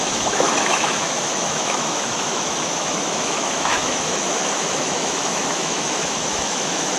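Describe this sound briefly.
River current running steadily over a rocky, shallow stretch, a continuous rushing of water.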